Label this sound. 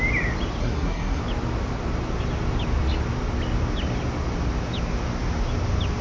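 bird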